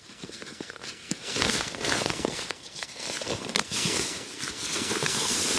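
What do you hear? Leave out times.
Crinkling and rustling of a backpack's stiff fabric as its top is opened and handled, with many small clicks.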